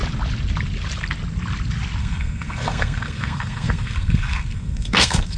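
Splashing steps through a shallow, muddy flood puddle, with wind rumbling on the microphone. About five seconds in comes one short, loud splash as a bundle of bamboo fish trap is dropped into the water.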